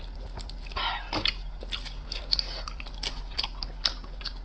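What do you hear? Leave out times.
Close-miked eating of raw marinated shrimp: chewing and biting with many short clicks and crackles, while the shrimp are handled and peeled.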